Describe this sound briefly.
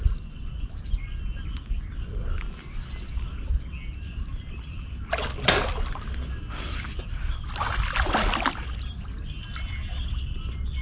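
Water splashing and trickling.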